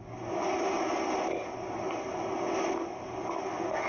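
Hiss from a Livescribe smartpen's small speaker as it plays back a child's reading recording through a long pause before a word. The hiss swells about half a second in and runs on with no voice in it.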